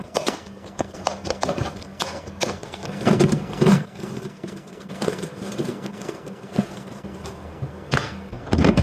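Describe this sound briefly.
A run of close-up handling noises: sharp clicks and knocks of plastic storage boxes, lids and bottles, with stretches of rustling and scraping, including a box cutter slitting the packing tape on a cardboard box.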